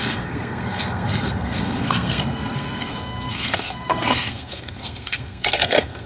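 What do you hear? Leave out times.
Axial SCX24 mini crawler inching over rock: a faint steady high whine from its small electric drivetrain.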